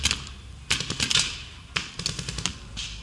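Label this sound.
paintball marker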